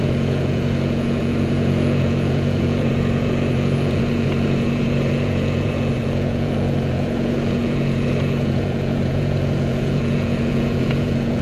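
Piper Archer II's four-cylinder Lycoming engine and propeller running steadily at low taxi power, heard from inside the cockpit as an even, low drone.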